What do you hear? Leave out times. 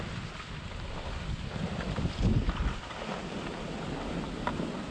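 Wind noise on the microphone of a ski-pole-mounted GoPro, surging in uneven gusts, over a steady hiss of skis sliding on packed snow.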